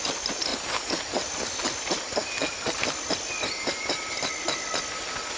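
Outdoor jungle ambience: irregular sharp clicks and crackles several times a second, with high thin insect tones that come and go and a short whistle gliding down in the middle.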